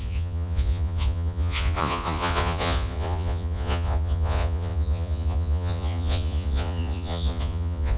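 Light metal clicks and clinks of a Kwikset deadbolt's interior thumb-turn half being pressed onto the door and lined up over the tailpiece, busiest near the start and about two seconds in, over a steady low hum.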